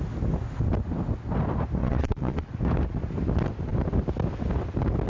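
Strong wind buffeting the microphone on a moving open motorboat, over the rush of water along the hull and the boat's engine.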